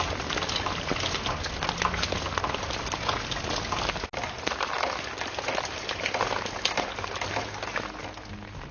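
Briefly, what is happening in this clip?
Steady rain falling.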